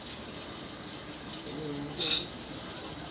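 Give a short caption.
Kitchen tap running steadily in the background.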